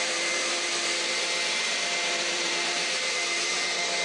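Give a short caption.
Electric motors and gearing of a large-scale model diesel locomotive running at maximum speed on pulse-width-modulated 24 V power: a steady whirring hiss with a fixed high whine.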